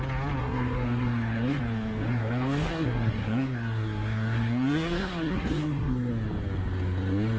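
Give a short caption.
A KTM 150 XC-W's single-cylinder two-stroke engine being ridden on a dirt trail, revving up and dropping back over and over as the throttle is opened and closed.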